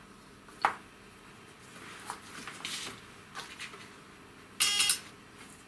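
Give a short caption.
Electrical buzz from a vintage Smiths sensitive altimeter as its sensor circuit is powered with 26 V AC, which also drives the warning flag and, the owner suspects, the servo motor's primary. The buzz comes in short bursts a few times as power is applied.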